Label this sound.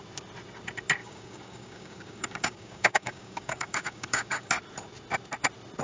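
book press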